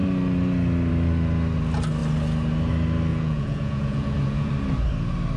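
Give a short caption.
Can-Am Maverick X3 Turbo RR side-by-side's turbocharged three-cylinder engine running close by, its pitch rising and falling with the throttle.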